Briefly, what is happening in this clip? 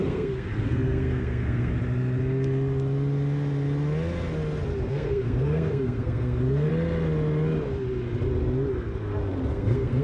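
2016 Polaris RMK 800 snowmobile's two-stroke twin engine, breathing through an aftermarket Bikeman exhaust can, running under way and revving up and down over and over with the throttle.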